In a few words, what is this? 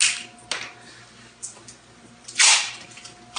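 packing tape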